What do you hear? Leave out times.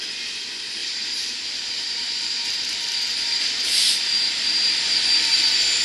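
Double-stack container cars rolling past: a steady rushing hiss of steel wheels on rail.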